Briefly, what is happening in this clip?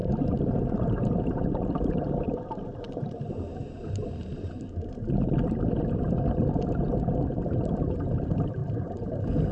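Scuba diver breathing through a regulator, recorded underwater: a short hiss on each inhale.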